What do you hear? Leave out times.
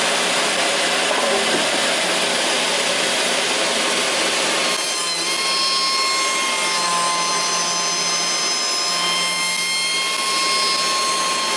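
Automatic wood copy shaper running, its high-speed spindle cutter milling a wooden workpiece with a steady machine whine of several pitches.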